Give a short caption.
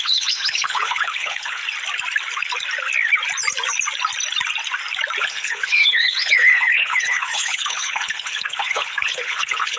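Running stream water, a steady rushing with small birds chirping and whistling over it in short rising and falling notes, several times through the clip.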